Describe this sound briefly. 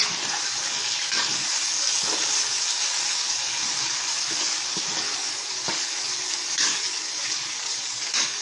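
Pork and potatoes in caldereta sauce sizzling in a pan as it cooks down, stirred with a spatula.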